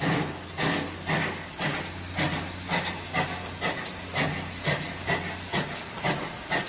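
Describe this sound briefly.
Small steam tank locomotive pulling away with a train of coaches.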